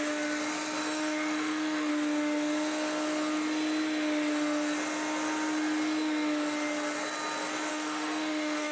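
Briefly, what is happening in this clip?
Hoover PowerMax Supreme upright vacuum cleaner running on carpet in self-propelled mode, with a steady motor whine over the rush of air.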